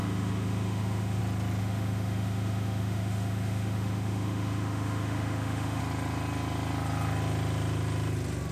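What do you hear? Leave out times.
Engine of a silent-type 10 kVA three-phase generator set (1100F engine) running steadily on test with a strong low hum.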